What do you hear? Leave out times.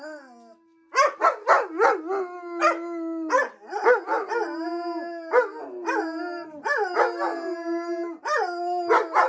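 A Dutch Shepherd and a German Shepherd howling together: long, wavering, gliding howls overlapping one another, broken by short yips and barks.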